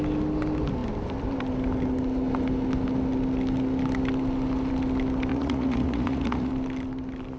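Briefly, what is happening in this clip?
Motorcycle engine running at a steady cruise while riding in rain.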